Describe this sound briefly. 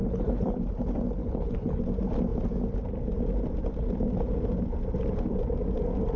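Gravel bike rolling fast downhill on a gravel road, its 700x40C Maxxis Rambler tubeless tyres and shaking frame giving a steady, loud rumble, the energy mostly low.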